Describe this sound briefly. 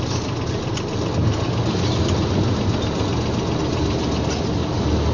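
Diesel engine of an Isuzu GXZ tractor truck running as it pulls a trailer loaded with heavy steel coils, heard from inside the cab. The low engine note swells and eases as the truck moves off along the street.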